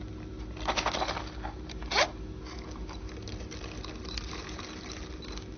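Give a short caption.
Plastic watermelon-shaped container being handled and opened over slime.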